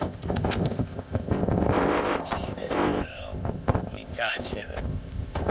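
Heavy wind buffeting the microphone on a small boat under way across the water, coming in loud gusts that peak about two to three seconds in and again near the end.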